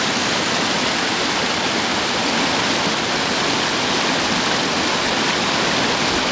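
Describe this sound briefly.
Spring water rushing over flat rock in a shallow sheet, a steady, even rush of running water.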